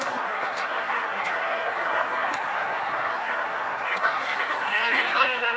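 Steady open-air background noise with a few faint knocks, and a man starting to shout about four and a half seconds in.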